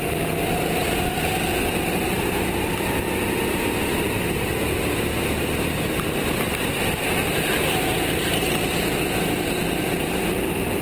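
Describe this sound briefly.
Go-kart engine heard from the driver's seat, running continuously with its pitch rising and falling over and over as the kart accelerates along the straights and lifts for the corners.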